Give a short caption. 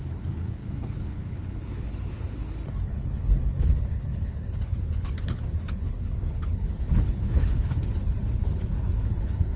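Mahindra SUV's engine and road noise heard from inside the cabin while driving.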